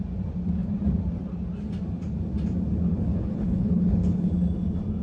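Narrow-gauge (762 mm) electric train of the Sangi Railway Hokusei Line pulling away from a station, heard from inside the cab: a steady low running hum from its motors and wheels, with a few light clicks from the rails.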